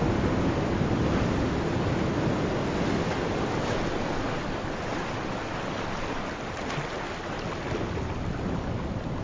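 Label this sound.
noise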